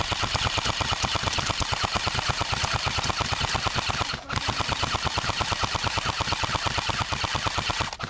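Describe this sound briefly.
Airsoft light machine gun firing full-auto in long, rapid bursts, a fast even rattle of shots broken by four short pauses.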